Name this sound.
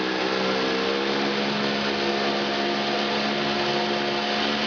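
boat engine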